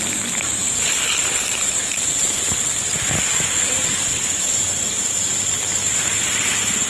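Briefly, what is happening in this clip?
Steady high-pitched drone of insects in tropical forest, with a few brief knocks.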